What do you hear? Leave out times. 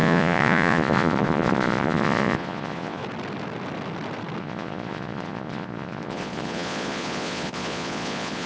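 Car driving on a highway, heard from inside the cabin.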